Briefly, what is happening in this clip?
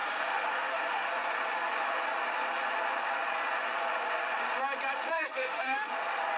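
Steady, unbroken crowd noise from an old boxing broadcast, with faint voices surfacing now and then.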